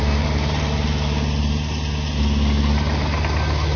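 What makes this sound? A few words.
bulldozer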